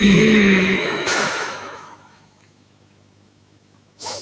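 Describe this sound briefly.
Human breath and voice sounds: about six separate sighs and sharp exhalations, each starting suddenly and trailing off, two carrying a brief low voiced tone, with silent gaps between.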